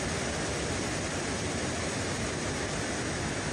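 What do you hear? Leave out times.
Water rushing steadily from a dam, an even roar with no breaks.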